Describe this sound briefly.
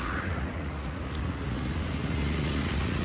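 Steady roar of street traffic, with a strong low rumble.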